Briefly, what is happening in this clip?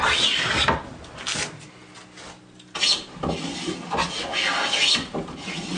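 Wooden hand plane shaving a wooden floorboard.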